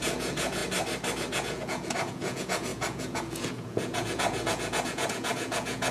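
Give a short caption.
A drawing tool rubbing back and forth across paper.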